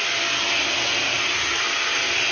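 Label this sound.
vacuum mop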